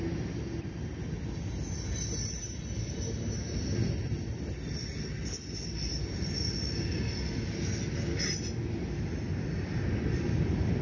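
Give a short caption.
Grain train of covered hopper cars rolling past close by: a steady heavy rumble of wheels on rail, with high-pitched wheel squeal rising and fading over it.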